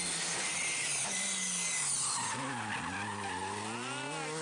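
Škoda Fabia R5 rally car's 1.6-litre turbocharged four-cylinder engine coming off the throttle into a hairpin, with a loud hiss of tyre noise in the first half. The engine pitch drops about three seconds in, then rises again as the car accelerates out of the bend.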